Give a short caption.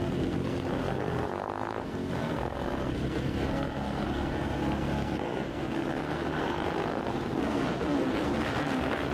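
Several supermoto motorcycles riding in a group, their engines revving up and down as they accelerate.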